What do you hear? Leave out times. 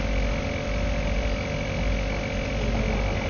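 Steady background hum: a low rumble with constant electrical tones and a faint high whine, and a few faint clicks.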